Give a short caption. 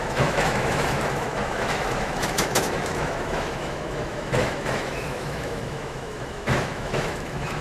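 R32 subway train running through a tunnel, heard from inside the car: a steady rumble of wheels on rail.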